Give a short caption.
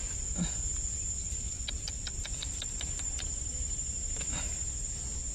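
Steady, high-pitched drone of insects such as crickets, faint throughout.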